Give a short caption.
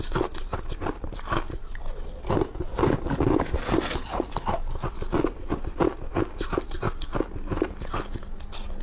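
Crunching and chewing of freezer frost ice mixed with buckwheat, a dense, unbroken run of crisp crunches as each mouthful is bitten and ground.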